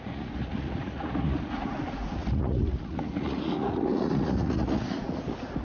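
Wind rushing over the microphone while riding downhill, with the hiss and scrape of edges sliding on packed snow; a loud wind buffet hits about two and a half seconds in, and the snow scrape grows louder around four and a half seconds in.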